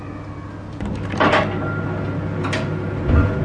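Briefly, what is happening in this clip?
Glass baking dish being set onto a metal oven rack and slid into the oven: several short clinks and knocks.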